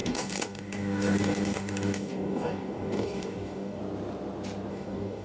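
MIG welder tack welding steel: a few sharp clicks and a short crackling burst of arc about a second in, lasting about a second, over the welder's steady hum. The welder is a Clarke Turbo Weld 150TE.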